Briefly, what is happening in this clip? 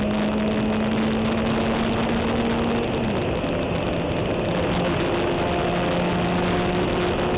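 Fiat 127 Abarth's engine running hard on track.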